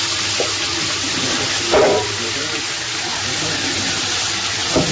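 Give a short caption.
Steady loud hiss of wild mushrooms frying in a wok over a lit gas burner.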